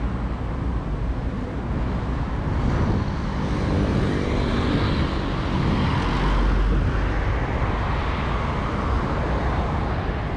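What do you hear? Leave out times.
Steady road traffic on a busy city avenue: a continuous rumble of cars and other vehicles passing, with louder engines going by a few times.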